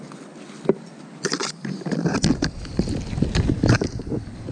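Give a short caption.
Footsteps crunching over leaf litter and snapping twigs, with branches brushing past as someone pushes through bankside bush.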